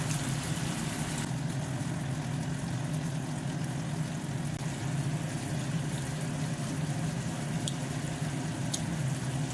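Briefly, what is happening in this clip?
Chicken and button mushrooms simmering in a soy-sauce braise in a frying pan, stirred with a spatula, over a steady low kitchen hum.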